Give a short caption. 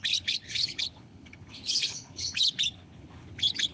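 Caged lovebird giving its 'ngekek' chatter.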